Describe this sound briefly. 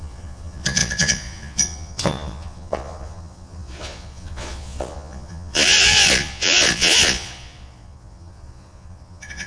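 Pneumatic die grinder run in several short bursts, deburring a small hinge part held at the vise.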